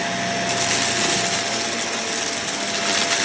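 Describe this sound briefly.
A few sparse clicks.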